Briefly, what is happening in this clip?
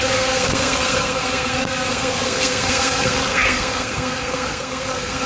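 Honeybees buzzing steadily around a bee drinker. The swarm hum is broken by a few low rumbles.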